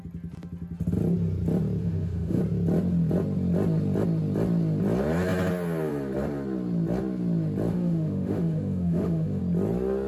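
Yamaha WR 155's single-cylinder engine running, its throttle blipped over and over so the revs swing up and down, with one bigger rev about halfway, then settling to a steady idle near the end. The engine is being run to see whether it will hold a steady idle after its throttle position sensor was reset to zero.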